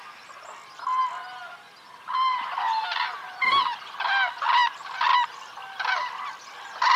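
Common cranes calling in a squabbling flock: a run of about a dozen short, honking calls, a few faint ones at first and then loud, rapid calls from about two and a half seconds in. The calls go with the leaps and squabbles of the cranes' mating display.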